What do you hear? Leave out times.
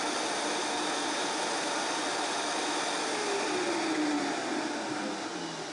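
Vitamix blender running at high speed on a thick mix of soaked cashews, dates and coconut milk.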